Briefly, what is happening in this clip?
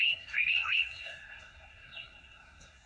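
Wild birds calling.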